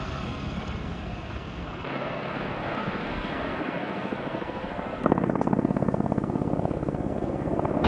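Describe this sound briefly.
Military attack helicopters' rotors and turbine engines running, heard across several abrupt cuts: first a Ka-52's coaxial rotors turning on the ground.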